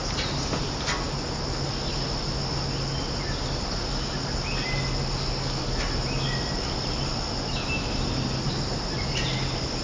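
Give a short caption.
Forest ambience: a steady high-pitched drone of insects, with scattered short bird chirps and a few sharp clicks.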